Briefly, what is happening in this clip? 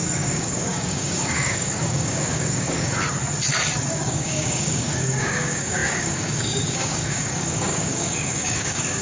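Outdoor ambience: birds calling now and then over a steady high-pitched hum.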